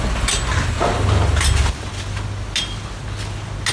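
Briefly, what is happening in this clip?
Large knife or machete chopping at a banana plant's stem: about seven sharp, short chops at uneven intervals.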